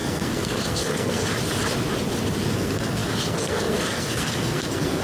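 Crochet hook and yarn scratching and rustling softly and irregularly as stitches are worked.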